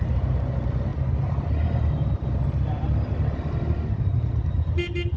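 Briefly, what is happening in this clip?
Steady rumble of close road traffic, scooter and bus engines running.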